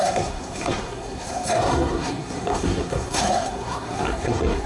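Rhythmic knocking and clinking with a short ringing note, the same pattern repeating about every second and a half.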